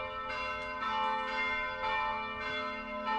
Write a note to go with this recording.
Saturday morning at the square in front of the big church. Sony PCM -D100